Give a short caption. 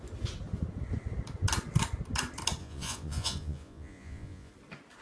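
Hunter Colonial ceiling fan running with a low rumble, while its light kit's pull chain is worked.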